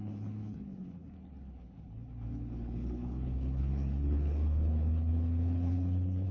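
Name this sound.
diesel truck engine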